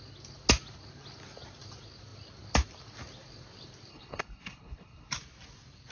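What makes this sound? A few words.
knocks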